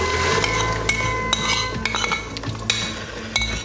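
A spoon scraping and tapping against a bowl and the rim of an aluminium pot as blended tomato purée is emptied into it; a string of sharp clinks, roughly one every half second.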